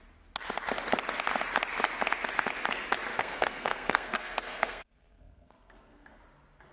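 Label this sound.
applause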